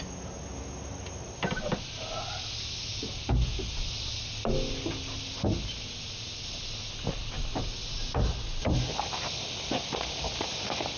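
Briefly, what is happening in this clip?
Hammer nailing wooden trim.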